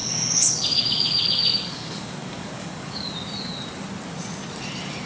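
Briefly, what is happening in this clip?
Birdsong.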